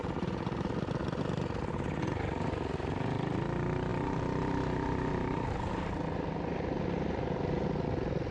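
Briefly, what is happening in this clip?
Mini bike's single-cylinder small engine running on a dirt trail.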